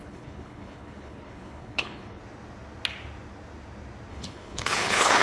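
Two sharp clicks of snooker balls being struck, about a second apart, then an audience breaking into applause near the end.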